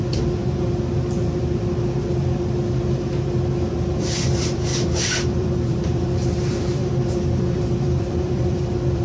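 A steady machine drone in a workshop: a constant hum over a low rumble. About four seconds in comes a short cluster of scrapes and knocks from plywood panels being handled.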